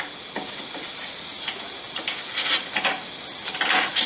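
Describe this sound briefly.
Carbon fiber ferrule being pushed and twisted onto the tip of a wooden paddle shaft in a test fit: a scattering of light scrapes and clicks.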